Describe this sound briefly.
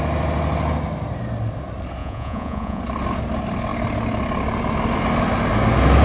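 Scania P360 hook loader truck's nine-litre five-cylinder diesel engine running as the truck is driven.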